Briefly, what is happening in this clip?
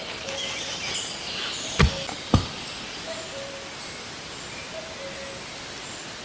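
Wooden stakes being knocked into forest ground.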